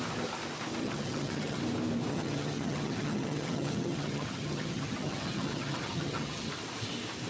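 Heavy cloudburst rain falling steadily, with a roll of thunder that swells about one and a half seconds in and dies away over the next few seconds.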